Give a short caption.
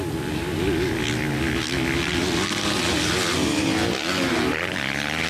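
Several motocross motorcycle engines running at once, idling and blipping, their pitches wavering up and down and overlapping, with a few faint sharp clicks.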